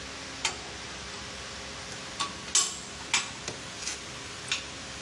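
Sharp clicks and knocks, about eight spread over a few seconds, from the orange adjustable clamping handles on the bubble remover's pressure-chamber door being worked and tightened against the door, over a steady background hiss.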